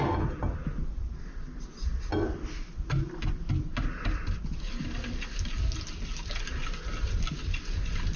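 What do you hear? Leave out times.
Kitchen work on a dough: a bowl and utensils knocking and clinking with soft stirring and handling noise.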